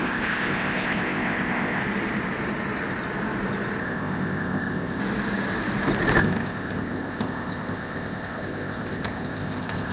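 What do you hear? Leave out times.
Steady engine hum and road noise heard from inside a moving vehicle's cabin.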